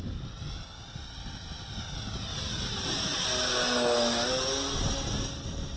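Electric motors and propellers of a twin-motor Durafly SkyMule RC plane flying low past: a propeller whine that grows louder, is loudest about three and a half seconds in, then drops in pitch as the plane moves away. Wind noise on the microphone underneath.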